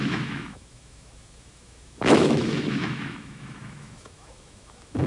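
Gunfire from a mounted drum-fed test gun: the tail of a report fades at the start, then a sharp report about two seconds in and another near the end, each followed by a rumbling echo that dies away over about a second.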